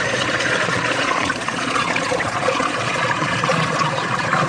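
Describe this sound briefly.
Shallow stream water running and trickling over rocks, a steady rush with occasional light splashes from hands working in the water.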